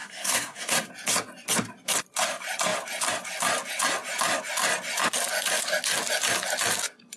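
Chef's knife chopping onion and then scallion, the blade knocking on a wooden cutting board about three times a second; the chopping stops shortly before the end.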